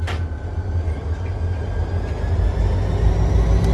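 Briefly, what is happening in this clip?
Diesel freight locomotive horn.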